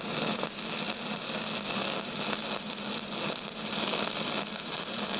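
Stick welding arc crackling and sizzling steadily, a dense run of fine snaps and hiss.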